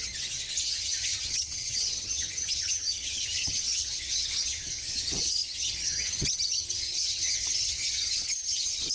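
A flock of lovebirds chattering: dense, continuous high-pitched chirping from many birds at once, with a few faint knocks mixed in.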